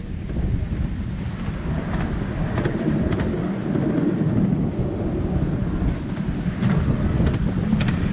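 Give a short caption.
Ride-on miniature railway train running along its track: a steady low rumble from the wheels and locomotive.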